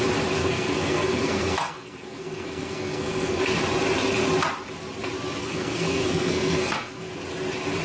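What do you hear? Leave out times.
Steady frying hiss with a low hum from the stovetop.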